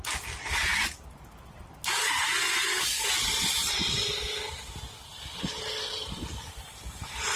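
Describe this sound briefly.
12-volt winch motor driving a homemade electric bicycle: two short bursts.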